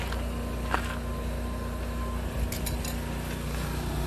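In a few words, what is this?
generator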